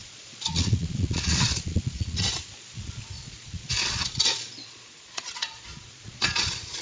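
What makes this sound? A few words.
shovel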